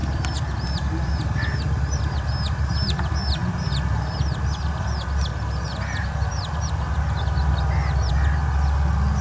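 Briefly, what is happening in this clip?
Domestic chicks peeping.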